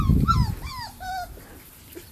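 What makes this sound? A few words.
puppy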